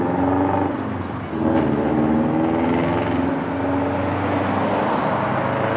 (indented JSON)
{
  "title": "El Colegio Rd, Goleta, CA, USA - Traffic, Birds, Morning Sounds",
  "date": "2019-10-24 08:33:00",
  "description": "Just outside the Westwinds apartment is a big cross street as well as a bus stop. There's a lot of traffic and bus noises, as well as some birds cawing and chirping. A plane also flies by at some point.",
  "latitude": "34.42",
  "longitude": "-119.86",
  "altitude": "9",
  "timezone": "America/Los_Angeles"
}